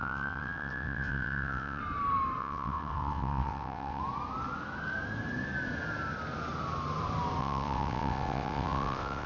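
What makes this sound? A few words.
fire engine siren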